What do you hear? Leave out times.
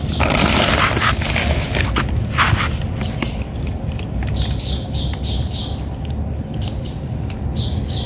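Cats eating dry kibble off a wooden floor.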